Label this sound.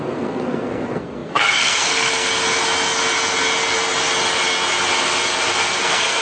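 circular saw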